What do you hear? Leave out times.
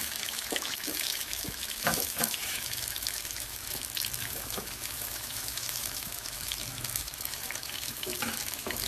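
Beef rolls deep-frying in hot oil in a wok-shaped pan, a steady bubbling sizzle, with a few sharp knocks of metal utensils against the pan.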